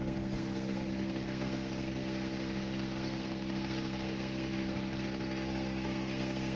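A tour boat's engine running steadily at speed, a constant drone, with the rush of water spraying off the hull.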